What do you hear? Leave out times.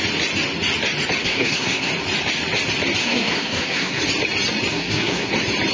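Loaded open freight wagons of a goods train rolling past close by, their steel wheels running on the rails in a loud, steady rumble.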